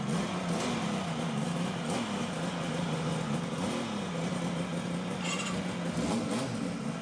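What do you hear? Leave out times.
Kawasaki Mach II S2 350SS two-stroke triple on Rooney expansion chambers running together with a Kawasaki Zephyr 400.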